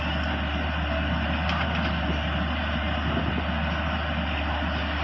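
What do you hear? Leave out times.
Volvo EW180 wheeled excavator's diesel engine running steadily under working load as the boom and bucket dig into a ditch bank.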